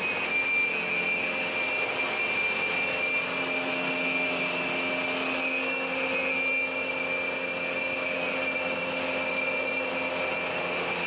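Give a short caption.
PAUL K3U800 multi-rip saw starting up.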